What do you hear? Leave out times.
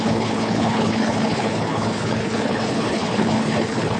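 Light propeller aircraft's engine and propeller droning steadily, heard inside the cabin on a landing approach.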